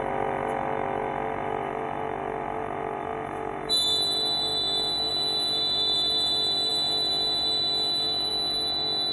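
Two concert accordions holding long, steady chords of close-lying notes that beat slowly against each other. About four seconds in, high, piercing notes enter sharply on top and are held.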